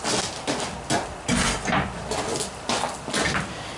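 A shed door being shut: a string of irregular knocks and clunks.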